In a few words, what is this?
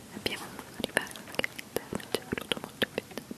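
whispering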